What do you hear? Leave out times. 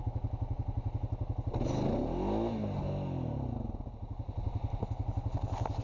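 Honda Rancher 420 ATV's single-cylinder engine running under way on pavement, its pitch rising and falling several times as the throttle is worked.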